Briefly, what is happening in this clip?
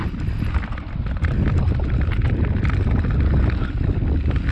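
Mountain bike descending a gravel trail, heard from a bike-mounted camera: wind buffeting the microphone over the steady noise of tyres rolling on loose gravel, with many small knocks and rattles as the bike goes over bumps.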